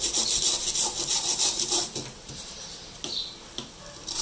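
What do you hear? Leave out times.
Flux residue being scrubbed off a laptop circuit board around a freshly soldered M.2 SSD connector, in stretches of quick rubbing strokes with short pauses between.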